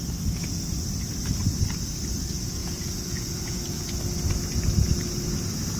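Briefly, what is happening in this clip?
Steady high-pitched drone of a summer cicada chorus, with wind rumbling on the microphone. Faint small clicks of a cat chewing and licking wet food from a metal bowl are scattered through it.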